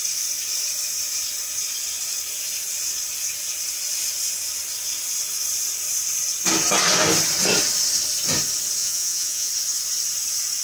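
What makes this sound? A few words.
pan clatter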